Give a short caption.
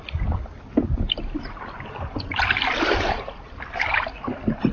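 Water lapping and splashing against the side of a wooden canoe being poled along.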